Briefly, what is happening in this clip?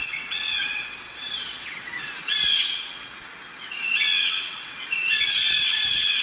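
Birds chirping and calling: many short, sharp notes in quick clusters, overlapping one another.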